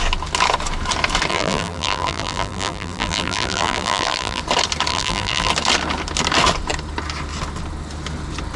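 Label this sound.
plastic packet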